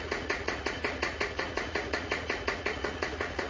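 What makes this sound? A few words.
diesel engine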